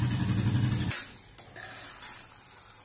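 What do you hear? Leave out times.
Hot water poured into a steel pot of thick, simmering spinach gravy to thin it out.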